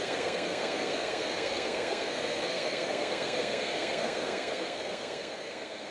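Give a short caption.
Small waterfall of a mountain torrent pouring into a rock pool.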